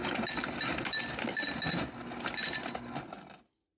Sound effects > Objects / House appliances
FOLYProp-Samsung Galaxy Smartphone, CU Refrigerator, Ice Machine, Dispensing Ice Into Glass Cup Nicholas Judy TDC
A refrigerator ice machine dispensing ice cubes into a glass cup.
dispense, refrigerator, ice-cubes, cup, fridge, ice, Phone-recording, glass, ice-cube, machine